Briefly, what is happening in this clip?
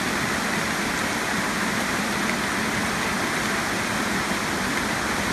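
Heavy tropical rain falling steadily on rainforest foliage and palm fronds, an even, unbroken wash of noise at a constant level.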